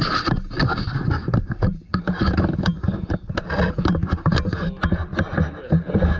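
Handling noise close to the microphone: dense, irregular rubbing, scraping and knocking as the camera is moved about.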